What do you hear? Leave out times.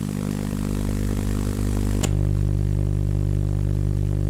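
Base-fed vacuum tube Tesla coil running off an unrectified microwave oven transformer, ballasted, its spark discharge buzzing loudly and steadily at mains frequency.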